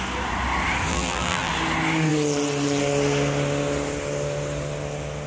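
Highway traffic passing close by: tyre and wind roar, joined about two seconds in by a steady engine drone, easing off toward the end. It cuts in abruptly just after the start.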